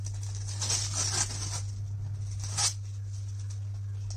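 Fingernails scratching at and peeling packing tape off a cardboard box, in short scratchy bursts, the sharpest about three seconds in, over a steady low hum.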